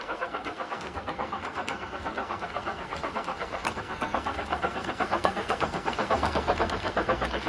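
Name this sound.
model locomotive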